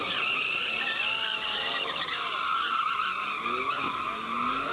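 A car's tyres squealing on hard turns, one long continuous squeal that wavers in pitch.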